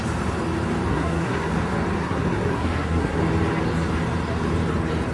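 Steady low rumble of outdoor urban background noise, with a faint continuous hum and no distinct events.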